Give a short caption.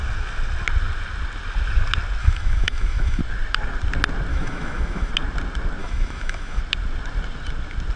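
Floodwater running across a street.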